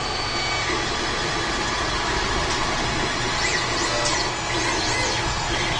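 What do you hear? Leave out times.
A 3D printer running: a steady whir from its fans.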